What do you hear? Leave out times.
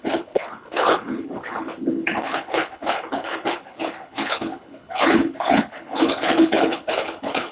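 Dog eating from a stainless steel bowl: irregular quick clicks, licks and scrapes of chewing and of food and tongue against the metal bowl.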